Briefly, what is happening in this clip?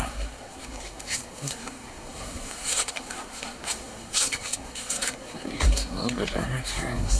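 Crinkling, crackling and tearing of an MRE retort pouch as it is squeezed and peeled open by hand, with scattered sharp crackles and low handling thumps.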